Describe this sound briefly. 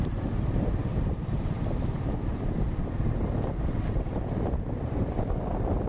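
Wind rumbling steadily on the microphone of a moving motorcycle, with the motorcycle running and its tyres on a wet road underneath.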